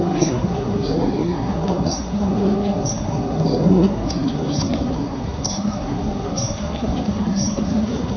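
A small bird calling repeatedly: short, high chirps that slide downward, roughly one to two a second, over steady outdoor background noise.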